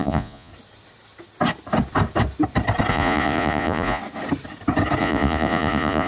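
Chef's knife chopping red chili peppers on a plastic cutting board: quick knife strikes on the board. A brief pause near the start is followed by a fast, steady run of chops.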